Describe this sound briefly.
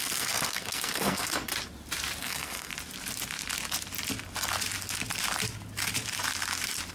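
Small zip-lock plastic bags of crystal diamond-painting drills being handled and laid out.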